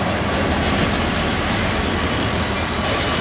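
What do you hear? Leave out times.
The last cars of a loaded freight train roll past on steel wheels and rail in a steady rumble.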